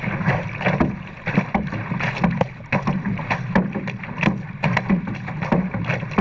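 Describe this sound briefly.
Water splashing and rushing at the nose of a stand-up paddleboard driven fast by hard paddling. The noise pulses over and over in time with the paddle strokes.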